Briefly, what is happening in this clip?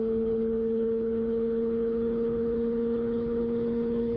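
Kawasaki Ninja ZX-25R's 250 cc inline-four, breathing through a DX Generation Prorace aftermarket exhaust with the dB killer removed, running at steady high revs under way, over a low rush of wind noise.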